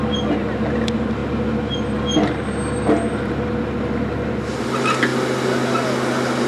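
A steady engine drone with a low hum and a few faint clicks. Its tone changes suddenly about four and a half seconds in.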